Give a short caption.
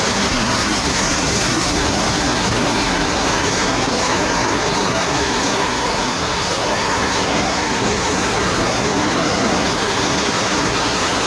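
Ocean surf breaking and washing over flat shoreline rocks, a steady rush of waves.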